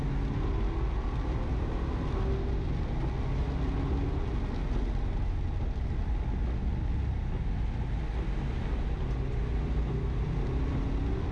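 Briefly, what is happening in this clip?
Subaru WRX S's turbocharged flat-four engine heard from inside the cabin under load at speed, running between about 3,200 and 4,600 rpm in third and fourth gear. Steady tyre noise and spray from the wet tarmac run underneath.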